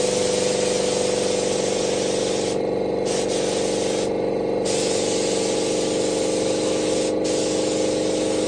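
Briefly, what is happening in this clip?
Gravity-feed spray gun spraying black paint.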